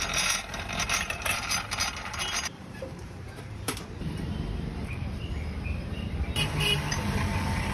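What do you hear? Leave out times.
Electric juicer running as fruit pieces are pushed down its feed chute and ground, with street traffic and voices in the background.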